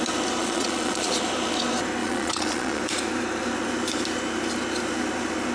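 Steady electrical hum with faint steady tones, broken by a few small, light clicks from hands handling a plastic battery charger.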